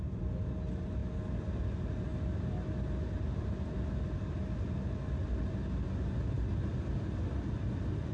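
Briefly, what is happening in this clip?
Steady cabin noise inside an Embraer E175 regional jet with twin GE CF34 turbofans: a low rumble with faint steady engine tones above it, as the plane rolls on the ground after landing.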